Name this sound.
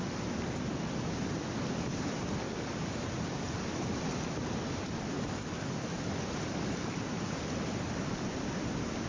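river rapid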